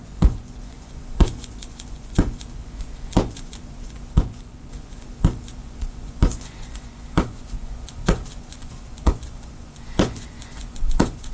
weak footstep on wood